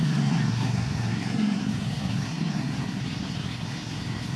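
Craftsman DGT6000 garden tractor engine running steadily while the tractor drives across the lawn. Its sound eases slightly as it moves away.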